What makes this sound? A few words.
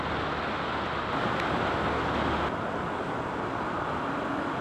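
traffic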